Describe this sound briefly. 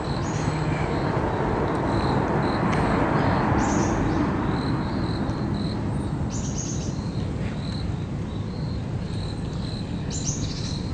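Outdoor ambience.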